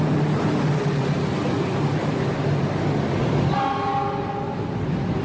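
Coal train hauled by a CC 206 diesel-electric locomotive passing at speed: the locomotive's engine runs with a steady low hum, then the loaded coal wagons rumble and clatter by. About three and a half seconds in, a train horn sounds briefly.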